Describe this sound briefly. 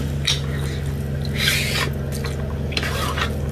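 A person eating rice and dried buffalo-meat curry by hand from a steel plate: chewing and mouth sounds with many short, irregular clicks as fingers scoop food against the plate. A steady low hum runs underneath.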